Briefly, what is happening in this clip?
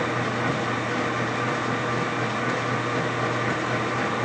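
A laundry machine running with a steady, even mechanical hum.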